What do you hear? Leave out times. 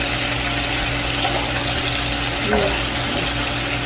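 A large pot of stock boiling with a steady bubbling, soaked rice just added, and a plastic spatula stirring through it. A steady low hum runs underneath.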